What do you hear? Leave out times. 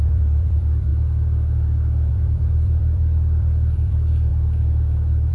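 Steady low rumble of a car engine running, heard from inside the cabin.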